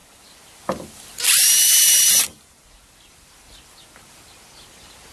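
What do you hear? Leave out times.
Handheld electric drill boring small holes into a softwood board, run in six separate bursts.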